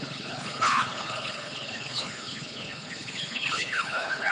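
Birds calling in short chirps and whistled glides over a steady hiss, with a falling call about three and a half seconds in followed by a longer call.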